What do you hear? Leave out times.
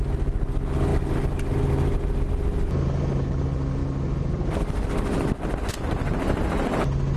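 Helicopter turbine and rotor noise in a doors-off cabin, loud and steady throughout.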